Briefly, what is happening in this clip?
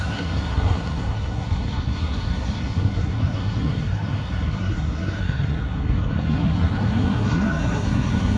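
Freight train cars of an intermodal train with auto racks rolling past, a steady rumble of wheels on the rails.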